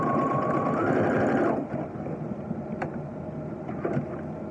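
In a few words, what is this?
sewing machine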